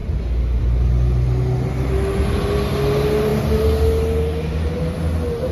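Northern Class 195 diesel multiple unit passing close by under power as it pulls away, with a low rumble and an engine whine that rises slowly in pitch as it accelerates.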